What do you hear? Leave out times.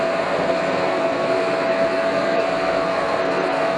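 Large heavy-duty lathe running: a steady mechanical hum with a gear-drive whine.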